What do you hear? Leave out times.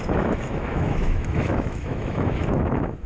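Hardtail mountain bike running fast down a dirt trail.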